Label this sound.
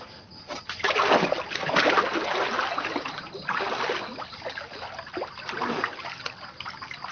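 water splashing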